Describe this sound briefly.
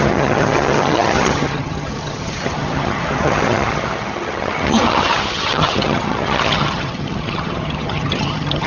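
Gentle ocean surf washing in and out steadily.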